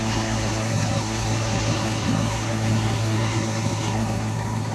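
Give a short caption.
A steady, low engine-like drone, like a heavy machine idling.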